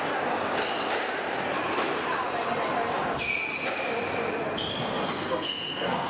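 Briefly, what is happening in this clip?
Squash ball smacking off racket, front wall and wooden floor in scattered knocks, with short high squeaks of court shoes on the wooden floor. Throughout there is a steady background chatter of voices in a large, echoing hall.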